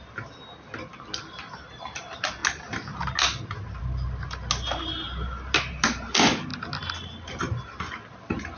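Handling clicks and knocks as a multimeter's rotary switch is turned and its test leads and the opened LED bulb are picked up and set down, the loudest knocks about 3.5 and 6.5 seconds in, with a low rumble between them.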